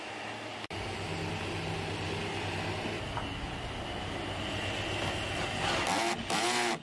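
Cordless drill running steadily as it bores out a stanchion-post hole in the boat's deck. It gets louder and changes pitch near the end as the bit works through.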